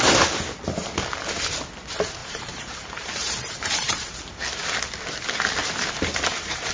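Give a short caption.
Crumpled brown packing paper and wrapping rustling and crinkling as hands dig them out of a cardboard shipping box.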